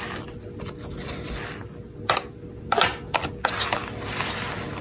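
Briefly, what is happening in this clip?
Handling noise from a Team Wendy helmet being worked on with a screwdriver: scattered sharp clicks and taps of the plastic rail, shell and fittings.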